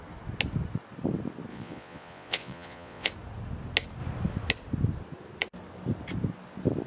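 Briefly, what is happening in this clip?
Kitchen knife chopping a peeled potato on a plastic cutting board: sharp clicks of the blade striking the board, with duller thuds of the cuts.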